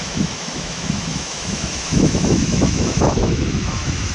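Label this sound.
wind noise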